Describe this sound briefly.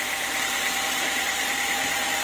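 Homemade band sawmill running steadily, its blade cutting lengthwise through an acacia log, with a steady high whine over the machine noise.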